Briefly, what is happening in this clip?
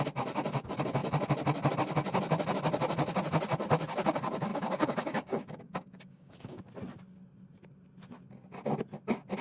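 A fine-toothed Japanese back saw cutting a walnut board at an angle, in quick, even strokes.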